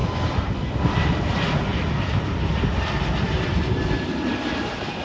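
Airbus A220-100's twin Pratt & Whitney PW1500G geared turbofans at takeoff thrust as the jet lifts off and climbs out: a loud rushing jet noise with a faint steady whine on top, loudest about a second in and slowly easing as the plane climbs away.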